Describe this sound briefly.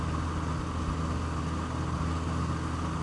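Steady drone of an Aero Commander L-26B's twin piston engines and propellers in cruising flight, heard from inside the cockpit.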